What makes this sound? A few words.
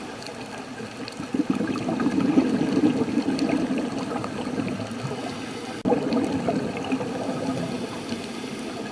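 water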